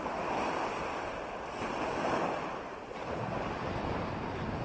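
Small sea waves washing onto a sandy, shelly shore, swelling twice and easing off, with wind buffeting the microphone.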